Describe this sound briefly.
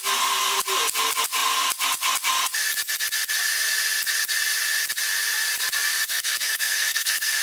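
Small steel parts handled quietly on a steel table.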